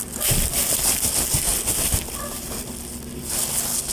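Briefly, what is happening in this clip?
Thin plastic bag packed with ground ginger powder crinkling and rustling in short spells as it is lifted and its top gathered.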